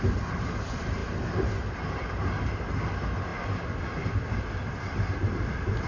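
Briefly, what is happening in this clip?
Moving train running with a steady low rumble and irregular knocks.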